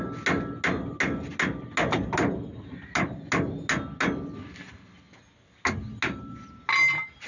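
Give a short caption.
Hammer and chisel being struck against the loose pinion nut on a Hino truck's rear differential to tighten it.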